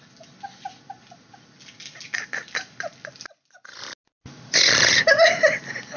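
A woman laughing hard but holding it back behind a hand over her mouth: quick short gasps of laughter, a loud burst of laughing about four and a half seconds in, then more gasps. The laughing hurts her fresh surgical incision.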